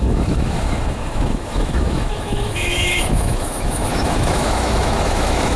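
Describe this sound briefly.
Sport motorcycle riding along a road: a steady low rumble of engine, road and wind noise.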